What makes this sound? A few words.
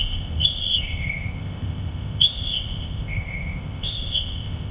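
songbird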